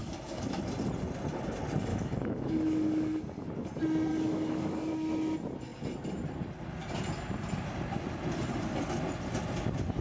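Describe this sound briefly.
1948 GE 25-ton diesel locomotive running as it creeps along the track.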